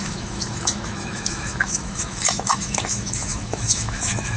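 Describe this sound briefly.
Puppies suckling at their mother's teats: faint, irregular wet clicks and smacks.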